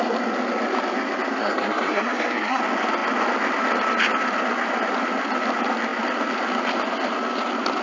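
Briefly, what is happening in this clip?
HO scale model train running along the track, heard from a camera riding on it: a steady whir of the small motor, gearing and wheels on rail, with a thin steady whine and a few faint clicks.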